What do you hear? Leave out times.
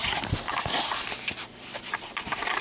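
Cardboard trading-card box being handled and pried open with cotton-gloved hands: cardboard rubbing and scraping against the gloves, with scattered sharp clicks and taps of the flaps.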